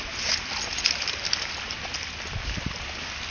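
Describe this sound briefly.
Wind buffeting the microphone over the steady hiss of the sea on an open beach.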